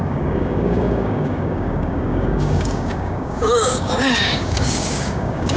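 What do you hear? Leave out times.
Car engine and cabin rumble, low and steady, heard inside the car as it is slowly parallel parked.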